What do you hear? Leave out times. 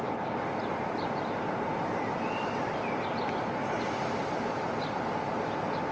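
Class 47 diesel locomotive's Sulzer twelve-cylinder engine running steadily, a constant heavy drone.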